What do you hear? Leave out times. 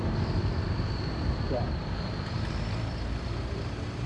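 Steady rumble of road traffic passing close by.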